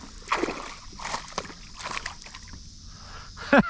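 Water splashing and sloshing beside a kayak in irregular bursts, as a crappie is brought to the boat. Near the end there is a brief, loud, falling vocal sound.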